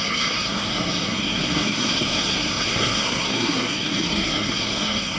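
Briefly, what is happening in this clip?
Dirt bike engines revving, their pitch rising and falling over and over as the riders accelerate, shift and ease off, under steady wind noise.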